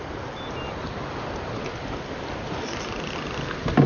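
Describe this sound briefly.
Steady wind noise on the microphone over open water.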